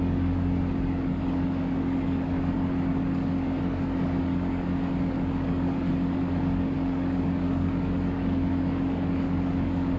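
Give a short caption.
Gasoline outboard motor running steadily at cruising speed, pushing a small aluminium boat along, with an even hum that does not change. It is running on a spark plug wire repaired after a mouse chewed it off.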